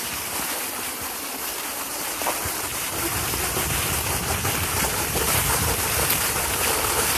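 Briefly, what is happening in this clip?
Wind blowing on the microphone.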